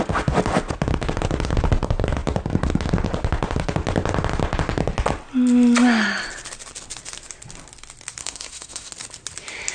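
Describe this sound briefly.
Long claw-shaped nail covers scratching and tapping very fast close to the microphone.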